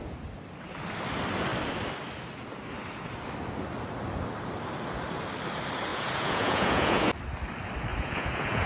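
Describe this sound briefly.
Sea surf breaking and washing up the sand in slow swells, with wind buffeting the microphone.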